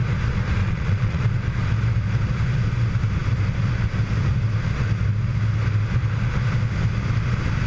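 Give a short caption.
Touring motorcycle cruising at steady highway speed: an even engine drone mixed with constant wind and road noise, unchanging throughout.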